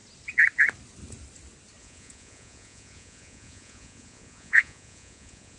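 Bulbul giving short, sharp calls at its nest: a quick run of three about half a second in, and one more near the end.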